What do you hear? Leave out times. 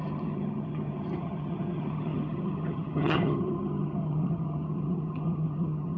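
Hydraulic excavator's diesel engine running steadily under load as it digs soil and loads a dump truck.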